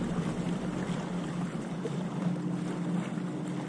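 Lake water lapping and sloshing around a person wading deep, with wind on the microphone and a faint steady low hum underneath.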